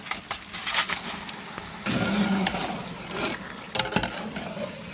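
Boiled meat pieces tipped from a perforated aluminium colander into a large pot of curry gravy, sliding off the metal and plopping into the gravy with scattered clicks and crackles.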